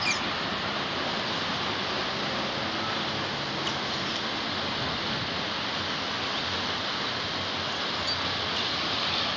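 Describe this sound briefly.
Steady outdoor background hiss with a few brief high squeaks and clicks scattered through it.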